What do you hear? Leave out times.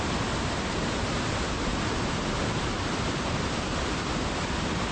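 Loud, steady rush of a swollen mountain stream and waterfall, an even roar of falling water.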